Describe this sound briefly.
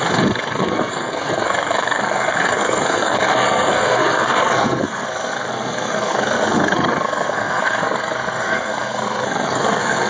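Helicopter hovering close overhead: a loud, continuous rotor and engine noise that swells and dips in level.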